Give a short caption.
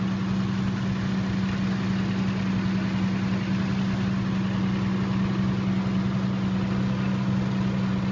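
Diesel generator set running steadily at constant governed speed on a blend of diesel and natural gas through a dual-fuel kit, an even, loud engine hum that does not change.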